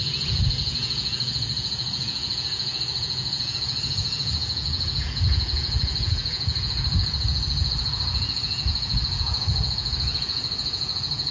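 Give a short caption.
Insects trilling steadily in a fast, high-pitched pulse.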